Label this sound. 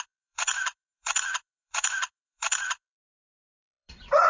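rooster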